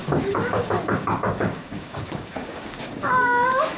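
A quick run of short, high vocal sounds, about eight in under two seconds, then a drawn-out "A-a" from a girl's voice near the end.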